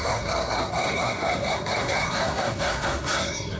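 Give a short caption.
HO scale model train running on its track.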